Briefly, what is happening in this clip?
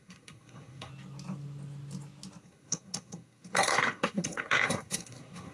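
Small metal parts clicking and clattering as screws, nuts and a screwdriver are worked on a homemade steel vise jaw.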